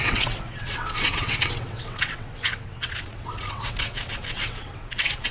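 Stone pestle grinding and crushing red chilies against a stone mortar (cobek and ulekan): quiet, irregular gritty scraping and crackling strokes.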